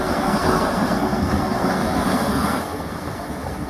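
Boiling mud pot churning, a steady rushing sound mixed with wind on the microphone. It drops quieter about three seconds in.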